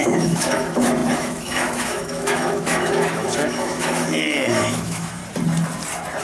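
Knocks and scuffs of people moving about inside an empty Lancashire boiler, with a steady low hum and some murmured voice sounds.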